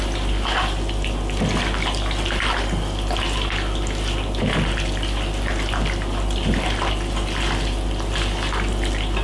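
Raw chicken wings being massaged by a gloved hand in wet jerk marinade in a glass bowl: irregular squelches and squishes.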